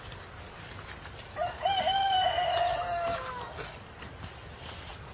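A rooster crowing once, a single call of about two seconds starting one and a half seconds in, with short opening notes and a long held note that drops at the end.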